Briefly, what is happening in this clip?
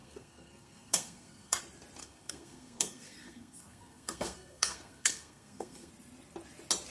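A metal spoon stirring spiced chicken pieces in a stainless steel kadai.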